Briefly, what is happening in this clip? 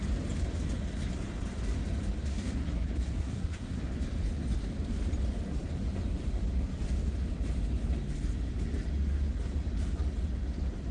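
Freight cars of a mixed freight train rolling past, tank cars and boxcars: a steady low rumble of wheels on rail.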